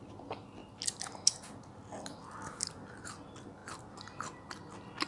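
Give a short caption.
Close-miked chewing of soft, chewy mango jelly: many sharp, irregular wet clicks and smacks from the mouth.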